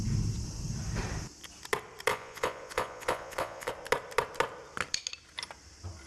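Hammer striking a metal socket to drive a new rubber dust boot onto a Toyota Prius stabilizer link's ball joint: about ten sharp, ringing strikes at roughly three a second, then a few lighter taps.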